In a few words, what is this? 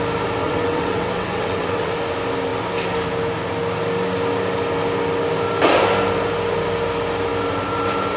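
construction machinery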